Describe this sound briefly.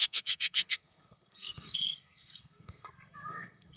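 A bird calling.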